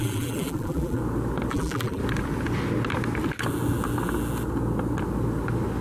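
Steady room noise with a low hum, broken by a few faint clicks.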